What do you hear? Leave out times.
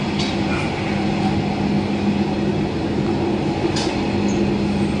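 Kanpur Metro train running, heard from inside the carriage: a steady rumble of running noise with a constant low hum and a few light clicks.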